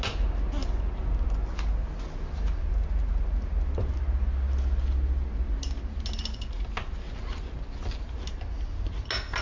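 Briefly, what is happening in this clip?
Metal tools clinking and clicking as a socket wrench is handled and fitted to a scooter's oil drain plug, with scattered sharp clicks and a few short rustles, over a low steady hum.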